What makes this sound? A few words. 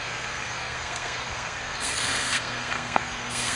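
aerosol spray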